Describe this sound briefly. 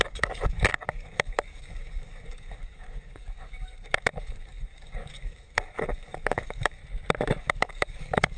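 Specialized Big Hit freeride mountain bike clattering down a rough, muddy trail: a dense, irregular run of sharp knocks and rattles from the bike over bumps, over a steady low rumble of tyres and wind on a chest-mounted camera.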